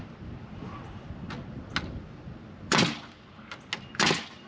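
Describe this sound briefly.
Nail gun firing into a wooden rafter board.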